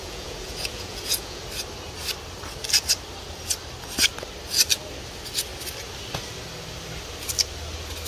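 Large kitchen knife slicing a raw potato held in the hand: about a dozen crisp, irregular cutting snicks as each slice is cut off.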